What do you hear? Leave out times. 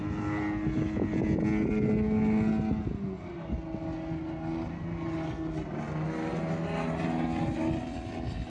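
Engine and propeller of a 120-inch Extreme Flight Bushmaster radio-controlled 3D model airplane in flight. Its pitch steps and glides up and down several times as the throttle changes and the plane passes.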